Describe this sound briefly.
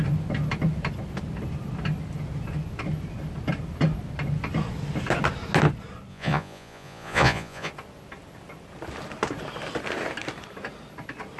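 Ratchet wrench with a deep socket clicking in short runs as a long-threaded bolt holding a camper's ceiling air-conditioner unit is backed out.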